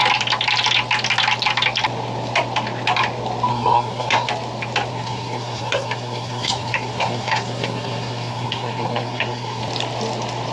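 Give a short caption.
Fish cake toast deep-frying in a wok of hot oil.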